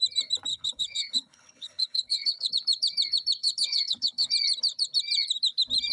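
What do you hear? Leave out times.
Jungle bush quail chicks peeping: a few spaced peeps.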